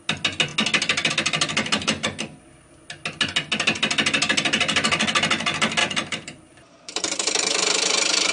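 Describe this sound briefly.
Gouge cutting a spinning stone pine blank on a wood lathe, in about eight passes broken by short pauses as the tool lifts off.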